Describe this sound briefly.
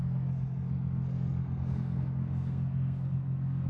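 A car engine idling: a steady, loud, low exhaust drone with no revving.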